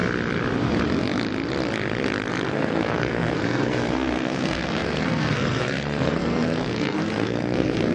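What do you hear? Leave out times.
Several motocross bikes racing, their engines revving up and falling back over and over as the riders jump and take corners.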